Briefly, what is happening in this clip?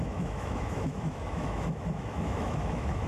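Train in motion: the steady, loud rumble of the coach and its wheels running on the track.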